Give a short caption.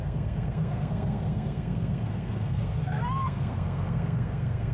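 Steady low outdoor rumble.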